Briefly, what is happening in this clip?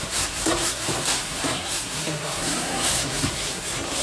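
Whiteboard duster rubbing across a whiteboard in rapid back-and-forth strokes, wiping off marker writing.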